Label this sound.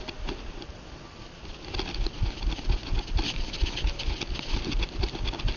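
rustling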